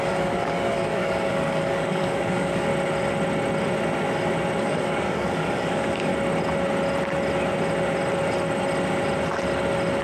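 Steady low rumble of Canadian Pacific diesel locomotives approaching from far off, with an insect chirping faintly about twice a second and a steady hum throughout.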